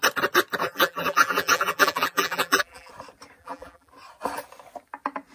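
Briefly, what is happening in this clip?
A small Japanese-style hand saw cutting through a violin fingerboard in quick rasping strokes, played back at double speed.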